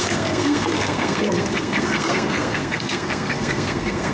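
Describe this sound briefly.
Dog panting faintly, with a few small clicks and rustles from the dog being handled.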